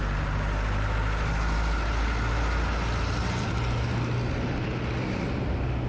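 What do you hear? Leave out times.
Heavy city road traffic heard from a moving scooter in a bike lane.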